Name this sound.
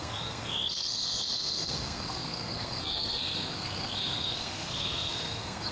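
songbird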